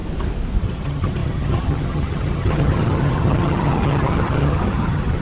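Wind rumbling on the microphone of a camera riding on a moving bicycle, with road traffic noise swelling about halfway through.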